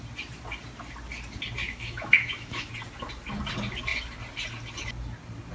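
Coolant being poured into a hand-held radiator hose, gurgling in short irregular bursts that stop about five seconds in.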